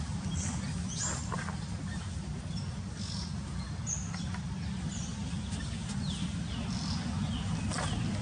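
Scattered short, high animal chirps and squeaks over a steady low rumble.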